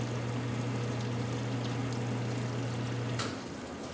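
Wilton horizontal bandsaw just after finishing its cut: a steady low machine hum stops abruptly with a click about three and a half seconds in, leaving a softer hiss.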